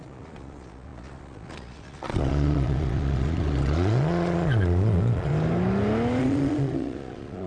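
A red Ford Mustang's engine starting with a sudden loud burst about two seconds in, revving up and down twice, then rising in pitch as the car pulls away and dropping off near the end.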